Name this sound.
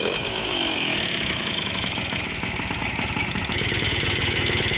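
moped engine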